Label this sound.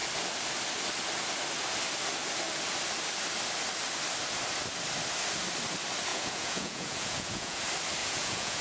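waterfall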